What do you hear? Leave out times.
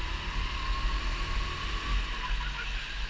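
Onboard sound of a 270 cc four-stroke single-cylinder rental go-kart engine under racing load.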